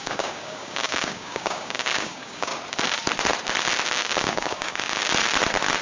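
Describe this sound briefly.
Firecrackers and fireworks going off on the street in rapid, dense crackling strings with scattered sharper bangs.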